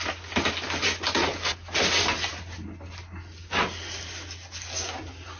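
A kraft cardboard mailer envelope being pulled and torn open by hand: paper tearing and rustling in several short bursts, the loudest about 1 and 1.5 s in.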